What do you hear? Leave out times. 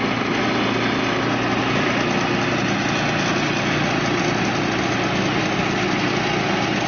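Woodland Mills portable bandsaw sawmill with its 9.5-horsepower engine running steadily under load while the band blade cuts lengthwise through a log, the head pushed slowly along.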